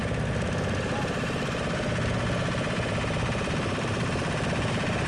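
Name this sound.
outboard motor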